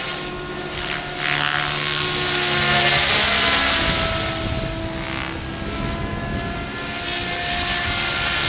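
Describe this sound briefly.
Goblin 700 radio-controlled helicopter flying: a steady whine from its motor and main rotor.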